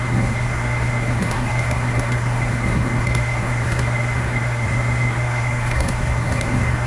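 About nine light, sharp clicks from computer keys and mouse buttons, coming in small groups from about one and a half seconds in. A steady low electrical hum and a faint thin whine run underneath.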